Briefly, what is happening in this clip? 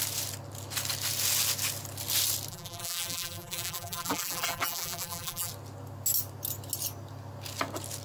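Clear plastic food wrap crinkling as a takeaway pack of chicken rice is unwrapped, with a metal spoon and fork clinking now and then. A steady low hum runs underneath.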